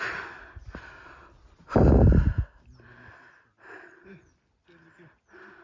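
A person breathing and sighing close to the microphone in short puffs. The loudest breath, about one and a half seconds in, buffets the mic with a rumble, and fainter breaths follow.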